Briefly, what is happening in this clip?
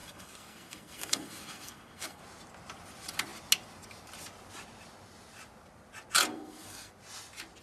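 Hands working a flexible corrugated aluminium chimney pipe: crinkling and rubbing of the thin metal duct and small clicks of wire being twisted through it to fasten it to the stove's pipe collar, with scattered sharp clicks throughout.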